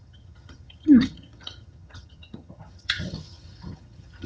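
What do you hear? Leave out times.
Close-miked chewing and soft mouth sounds of people eating flaky apple-turnover pastry.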